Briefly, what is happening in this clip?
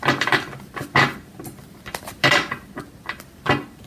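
A deck of tarot cards shuffled by hand: a series of short papery bursts, about six of them.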